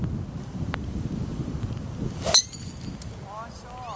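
A driver hitting a golf ball off the tee about two and a half seconds in: one sharp metallic click with a brief ring. It sits over wind rumbling on the microphone.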